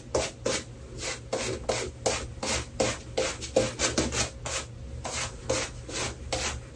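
Boar-bristle shaving brush working wet shaving lather over the face and beard stubble: faint, quick rubbing strokes at about three a second.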